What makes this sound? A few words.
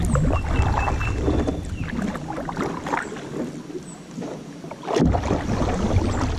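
kayak paddle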